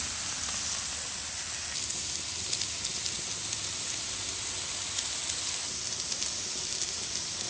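Emu steaks and emu mince patties sizzling on a gas barbecue's grill and flat hotplate: a steady hiss with fine crackles.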